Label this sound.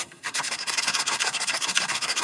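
coping saw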